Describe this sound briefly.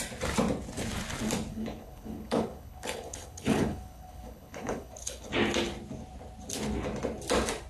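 Quaker parrots preening and shifting on a wooden perch: faint, irregular small clicks, taps and rustles.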